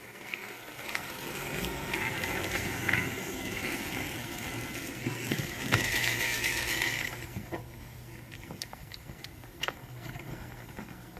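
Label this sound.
model locomotive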